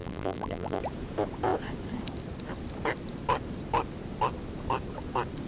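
A rapid series of short animal calls, about two a second, growing louder about halfway through.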